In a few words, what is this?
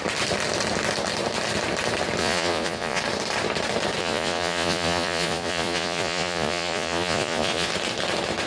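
firecracker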